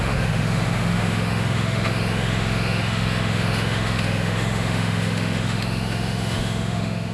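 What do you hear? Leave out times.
Husqvarna TC238T garden tractor engine started with the key.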